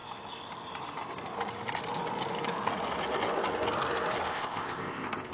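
Small-scale garden railway coaches rolling past close by: the wheels rumble and click sharply on the rails. The sound grows louder about the middle and eases off as the last coach goes by.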